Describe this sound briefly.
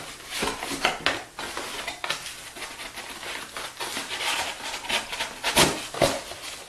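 Cardboard packaging being handled: a small box opened and its insert pulled out, with irregular rustling, scraping and sharp clicks, a few louder than the rest.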